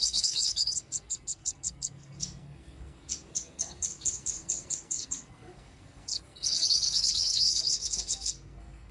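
High-pitched songbird calls used as a lure for minivets and velvet-fronted nuthatches: a fast, dense trill at the start, then a run of sharp separate chips about three a second, and a second fast trill from about six seconds in.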